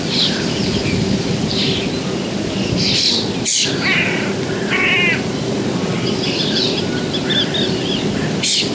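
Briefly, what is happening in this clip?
A flock of gulls calling as it lands on the water: many short, high calls, overlapping and scattered throughout.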